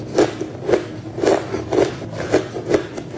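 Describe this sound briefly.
Close-miked biting and chewing of packed freezer-frost ice.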